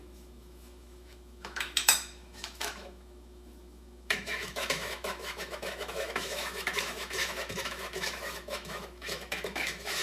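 A few short knocks about one and a half seconds in, then from about halfway a wire whisk scraping steadily round a plastic mixing bowl, stirring dry flour, cocoa powder and salt together.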